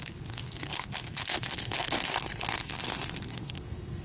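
A hockey trading card pack's wrapper being torn open and crinkled by hand: a dense run of crackles and rips lasting about three seconds.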